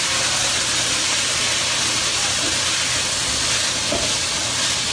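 Chopped chicken breast, onion and garlic sautéing in olive oil in a hot pan, a faint steady sizzle. A soft tap about four seconds in.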